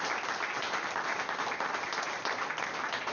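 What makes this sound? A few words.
applause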